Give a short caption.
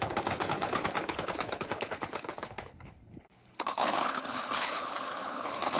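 A stream of balls rolling down a perforated wooden board, a dense rapid clatter in two runs with a short pause between them.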